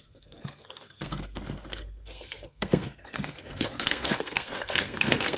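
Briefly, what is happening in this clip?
Hands opening cardboard toy packaging and handling a clear plastic blister tray: repeated bursts of rustling, scraping and clicking.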